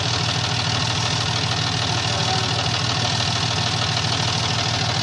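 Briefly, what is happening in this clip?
John Deere compact tractor's diesel engine idling steadily, with an even low rhythmic pulse.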